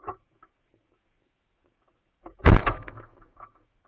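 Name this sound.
shotgun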